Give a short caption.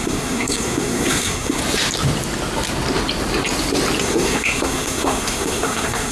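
A person chewing soft food close to the microphone: a steady run of small wet mouth clicks and smacks.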